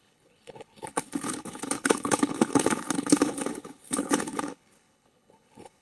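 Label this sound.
rustling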